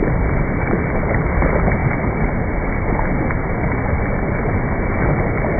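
Slowed-down beach ambience: an even, muffled rumble of wind and surf, lowered in pitch and dulled by the phone's slow-motion playback.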